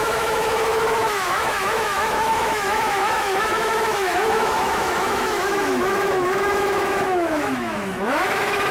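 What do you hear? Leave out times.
Motorcycle engine revved hard and held at high revs, with rapid repeated dips and blips of the throttle.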